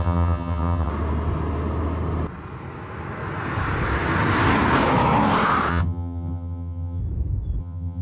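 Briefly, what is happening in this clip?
BMW M440i's turbocharged inline-six engine in a series of track clips.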